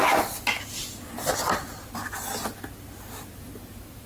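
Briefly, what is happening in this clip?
Carded Hot Wheels car packaging being handled.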